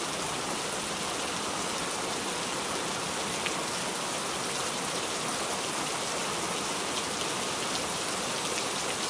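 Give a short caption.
Steady rain: an even hiss with a fine patter of drops throughout.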